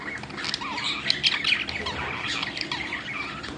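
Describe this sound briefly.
A group of caged budgerigars chattering, with dense, overlapping short chirps and squawks that keep on without a break.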